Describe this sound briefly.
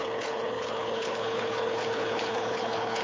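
Radio-controlled construction machine working, its small electric drive giving a steady, unchanging whine over dense clicking and rattling of gears and moving material.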